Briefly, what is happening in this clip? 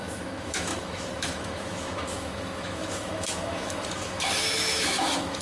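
Cordless drill driving screws into the sheet-metal locker.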